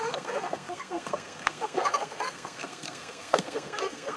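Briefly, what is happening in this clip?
A flock of chickens clucking and calling over one another as they peck at feed.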